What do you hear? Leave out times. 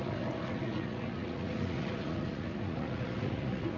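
Inboard racing hydroplanes of the 5-litre class running at racing speed, a loud, steady engine drone with spray hiss over it.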